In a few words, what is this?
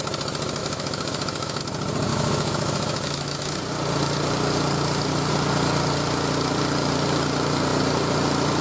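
snowblower engine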